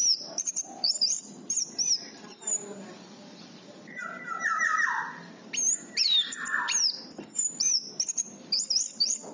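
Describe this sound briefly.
Orange-headed thrush singing in loud phrases of rapid, varied sweeping whistles and chirps, about four phrases with short pauses between them.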